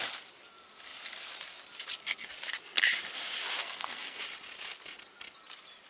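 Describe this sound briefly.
Rural outdoor ambience.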